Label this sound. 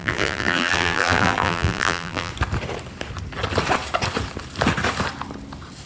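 zipper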